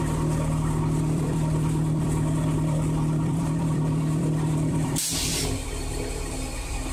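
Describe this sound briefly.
Egg tray pulp-molding machine running with a steady low motor hum.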